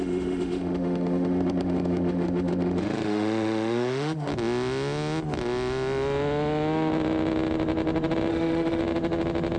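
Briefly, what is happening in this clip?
Yamaha Banshee 350's parallel-twin two-stroke engine under way on the quad. The revs sink and hold steady for a long stretch.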